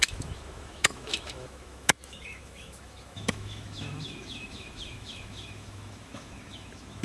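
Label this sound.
knife chopping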